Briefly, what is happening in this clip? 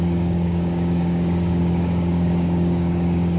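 Piper Warrior's four-cylinder Lycoming O-320 engine and propeller at full takeoff power: a steady drone of unchanging pitch, heard inside the cabin during the takeoff roll, lift-off and climb-out.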